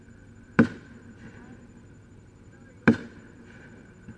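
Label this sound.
fireworks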